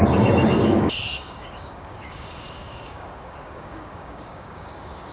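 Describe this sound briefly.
Loud, steady drone of an aircraft passing over.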